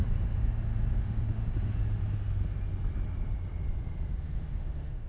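Kawasaki Ninja 1000SX's inline-four engine running at steady road speed, heard with wind and road noise on a helmet-mounted microphone. The sound falls off over the last couple of seconds as the bike slows.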